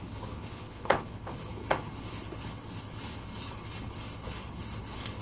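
Board eraser rubbing across a classroom board in quick, repeated wiping strokes, with two sharp clicks about a second in.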